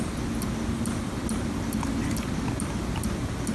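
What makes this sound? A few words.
dripping faucet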